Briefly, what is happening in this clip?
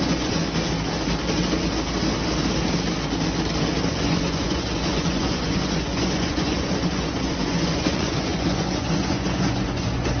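Optical colour sorter for roasted coffee beans running with a steady machine noise.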